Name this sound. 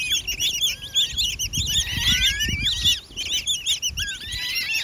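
coot chick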